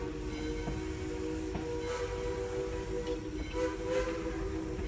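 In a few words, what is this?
steam train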